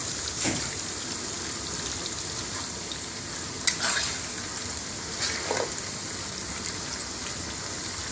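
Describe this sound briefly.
Onion bhajis deep-frying in a wok of hot oil: a steady, high sizzle with occasional sharp clicks.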